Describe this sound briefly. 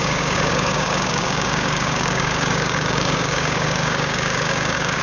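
Rotakt walk-behind sickle bar mower's small petrol engine running steadily as the mower cuts through tall grass.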